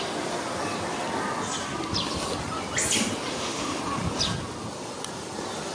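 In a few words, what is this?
ambience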